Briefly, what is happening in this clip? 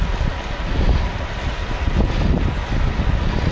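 Heavy wind noise buffeting the microphone of a camera on a moving road bike, a loud, unsteady rush that rises and falls.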